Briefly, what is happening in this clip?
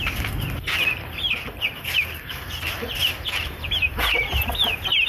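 Young Aseel chicks peeping.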